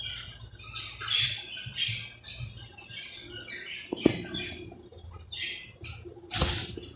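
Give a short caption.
Small parrot chirping over and over in short high calls.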